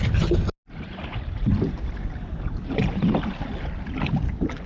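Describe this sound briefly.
Water sloshing and lapping against a fishing kayak's hull as it moves over choppy sea, with wind on the microphone and scattered knocks and clicks from the hull and gear.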